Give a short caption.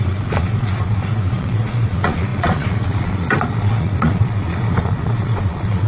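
Pork and chicken pieces with sliced onions sizzling as they brown in a nonstick frying pan, stirred with a spatula.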